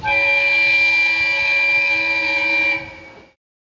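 Diesel railcar's horn sounding one long steady blast of about three seconds, a chord of several held tones, then dying away.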